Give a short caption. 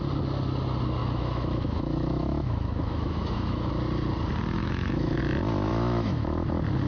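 KTM 525 XC quad's single-cylinder four-stroke engine heard from on board while it is ridden.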